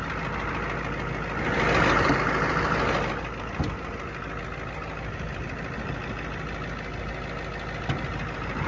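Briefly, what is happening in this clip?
1994 Ford F350's 7.3-litre IDI turbo-diesel V8 idling steadily.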